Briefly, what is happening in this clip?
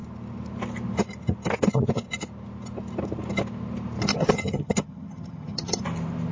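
Spokes clicking and clinking against each other, the hub and the rim as they are threaded through while lacing a BMX wheel: many quick irregular metallic clicks over a steady low hum.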